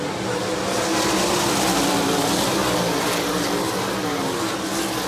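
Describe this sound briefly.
A field of 410 sprint cars racing, their 410-cubic-inch V8 engines running at high revs without pause. The engine note wavers up and down as the cars come past and circle the track.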